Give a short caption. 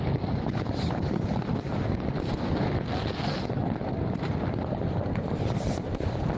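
Many consumer fireworks going off at once, rockets bursting and firecrackers cracking in a dense, unbroken barrage of bangs and crackle.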